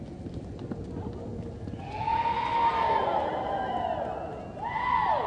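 Arena spectators whooping and hollering for a reining horse, several voices in long rising-and-falling calls about one and a half seconds in, then a second burst near the end. Faint hoofbeats on the arena dirt come before them.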